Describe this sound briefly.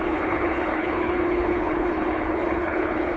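Boeing 787-8 airliner's Rolls-Royce Trent 1000 jet engines running steadily as it rolls out on the runway just after touchdown. It is a continuous rushing noise with a constant droning tone beneath it.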